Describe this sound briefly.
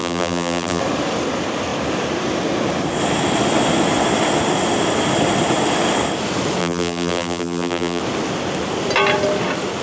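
Caspian Sea waves washing onto the shore in swelling surges, with wind on the microphone.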